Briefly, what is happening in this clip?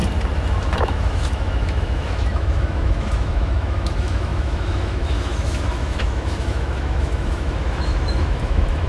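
Ambulance driving, heard from inside the rear compartment: a steady low engine and road rumble with small rattles and knocks.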